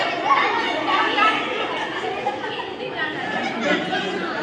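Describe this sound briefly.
Several women's voices chatting over one another at once, an indistinct babble of conversation.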